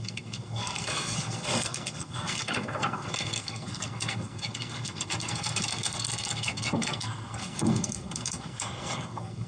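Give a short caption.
Metal hand tools and engine parts being handled while spark plugs and plug wires are worked on: scattered clinks and clicks with a few sharper knocks.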